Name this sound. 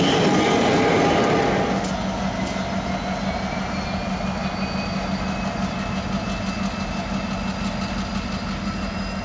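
locomotive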